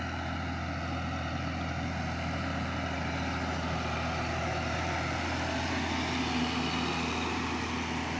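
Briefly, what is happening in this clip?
John Deere 6603 tractor's diesel engine running steadily under load as it pulls a disc plough through a flooded paddy, growing louder as it approaches.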